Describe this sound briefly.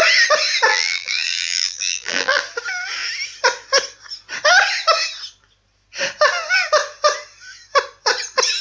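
Hearty laughter, coming in repeated bursts of belly laughs and giggles with short breaks between them.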